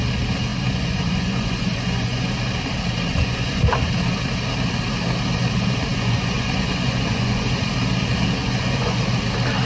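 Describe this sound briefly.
A steady low mechanical hum, like a motor running, with a few small knocks and clicks over it.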